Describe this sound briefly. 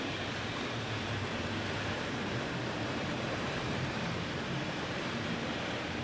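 Steady rushing rumble of N-gauge model trains running on the layout's track, with no distinct clicks or tones.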